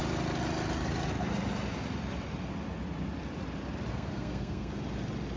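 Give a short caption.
Small go-kart engines running as karts lap the track.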